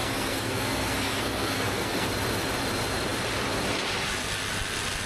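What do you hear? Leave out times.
A 525-horsepower wood chipper running steadily under load as it chews through logs, its engine drone mixed with the constant rush of chips blown out of the discharge.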